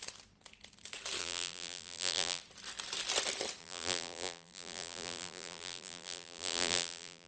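Small clear plastic bags of diamond-painting rhinestones crinkling as they are handled, in several irregular bouts, the loudest about six and a half seconds in.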